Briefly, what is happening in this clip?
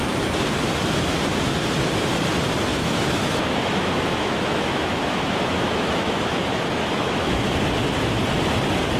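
Waterfall plunging into a rocky canyon pool: a loud, steady rushing of falling water whose tone shifts slightly a few times.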